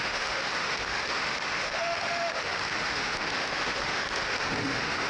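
Large audience applauding steadily, with a short call from one voice about one and a half seconds in.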